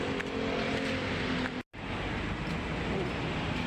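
Road traffic running past: a steady roar of car engines and tyres with an engine hum. It drops out for an instant about one and a half seconds in.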